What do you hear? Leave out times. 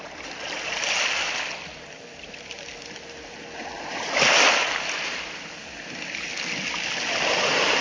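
Small sea waves washing in over a pebble beach. The hiss of the water swells and fades.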